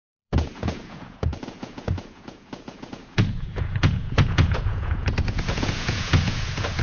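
Computer-simulated fireworks show: aerial shells bursting as a string of sharp separate bangs. About three seconds in it gets denser, with a steady crackling hiss from ground-level fountains and comets under frequent reports.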